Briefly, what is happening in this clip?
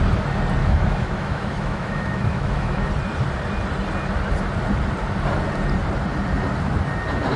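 A heavy crane's engine running steadily with a low rumble under load. A warning beeper sounds in runs of short, evenly spaced beeps that come and go.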